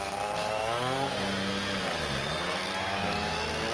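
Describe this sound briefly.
Several Vespa scooters' two-stroke engines buzzing as they ride off together. The pitch rises and falls with throttle and gear changes.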